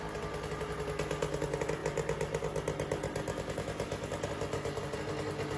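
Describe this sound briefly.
Garelli Formuno Road moped's 50 cc two-stroke engine.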